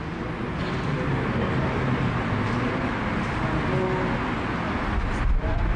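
Steady background noise with faint, distant voice fragments, as of a student reciting away from the microphone, and a brief low thump near the end.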